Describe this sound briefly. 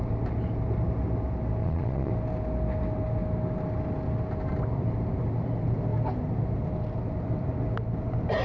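KRL Commuterline electric multiple unit running, heard from inside a packed carriage.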